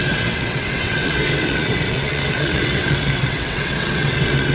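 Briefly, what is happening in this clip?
Two coupled EP20 electric locomotives hauling a passenger train.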